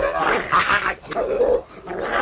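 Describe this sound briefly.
Two dogs fighting, vocalising in a rapid run of loud growls and snarls.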